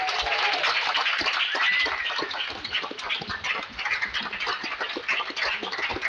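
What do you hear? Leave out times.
A roomful of people applauding, with a few cheers and voices among the clapping.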